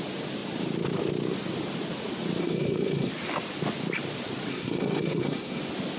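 Domestic cat purring faintly in low pulses, about one every one and a half seconds in time with its breathing. A few light clicks and a short high chirp come around three and a half seconds in.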